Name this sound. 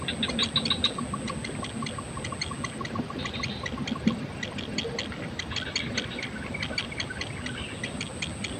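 heron chicks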